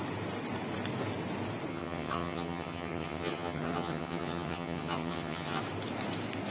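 Thick shrimp-paste sauce cooking in a pot, stirred with a wooden spatula: a steady low hiss with scattered small clicks and pops, the sharpest about two seconds in and several more in the second half.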